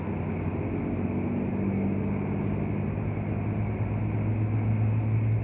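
A low, steady motor hum with a few even tones, swelling slightly toward the end and then easing off.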